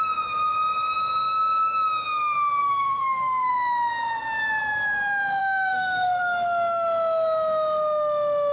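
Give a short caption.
Fire truck siren running while responding: a falling wail.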